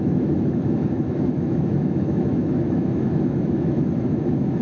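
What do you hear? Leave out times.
Steady cabin noise of an airliner in flight, heard from inside the cabin at a window seat: an even, unchanging drone of engines and rushing air.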